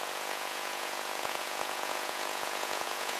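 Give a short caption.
Electric motor and propeller of an FPV model plane running steadily, a buzz of many steady tones.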